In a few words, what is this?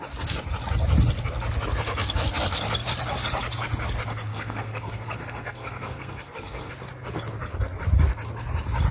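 dog panting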